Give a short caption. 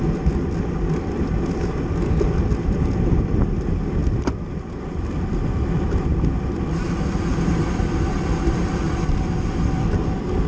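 Steady wind and road noise from a racing bicycle ridden at speed in a criterium.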